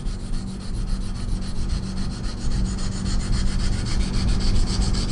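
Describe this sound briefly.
A 1500-grit diamond stone on a KME guided-rod knife sharpener is stroked rapidly back and forth along a steel knife edge with light pressure. It makes a continuous, very smooth, fine rasping of repeated strokes. This is the final fine-grit stage of sharpening.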